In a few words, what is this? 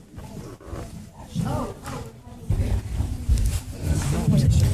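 murmur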